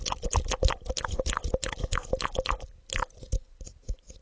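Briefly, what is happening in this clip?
Fast, wet mouth clicks and smacks made into a black cone held over the microphone.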